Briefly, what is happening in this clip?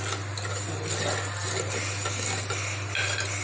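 A spoon stirring tamarind rasam that has just come to the boil, with irregular scrapes and light knocks of the spoon against the pot. A steady low hum runs underneath.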